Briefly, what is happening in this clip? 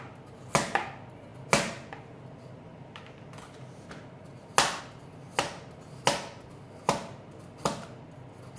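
Kitchen knife slicing peeled raw potato into rounds, each stroke ending in a sharp knock on a plastic cutting board.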